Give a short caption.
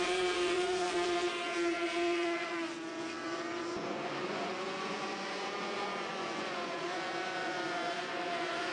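Racing outboard engines of tunnel-hull racing powerboats running at high revs.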